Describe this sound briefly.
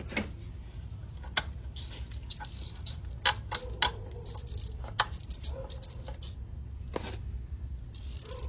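Scattered small metal clinks, ticks and scrapes as the front axle nut is spun off by hand and the axle is worked out of the fork, with a few sharper clicks, over a steady low background rumble.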